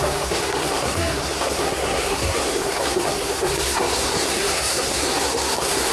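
Shearing-shed machinery running: the steady whirring hiss and hum of shearing handpieces and their overhead drive gear, with scattered light clicks and knocks on the wooden board.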